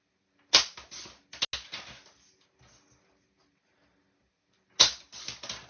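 Sliding-blade paper trimmer cutting cardstock, twice: each pass starts with a sharp click and runs on as a quick rattle of clicks for a little over a second. The first pass is about a second in, the second about five seconds in.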